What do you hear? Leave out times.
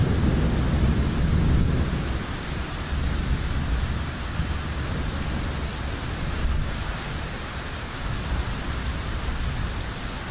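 Heavy rain falling steadily, with several low rolls of thunder.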